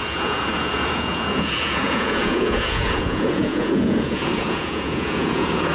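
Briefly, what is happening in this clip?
Electric pressure washer running, with a steady high motor whine over the hiss of the water jet.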